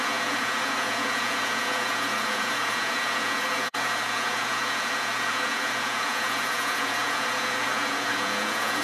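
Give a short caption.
A steady whirring hum with a faint high tone held throughout, like a fan or other small appliance running.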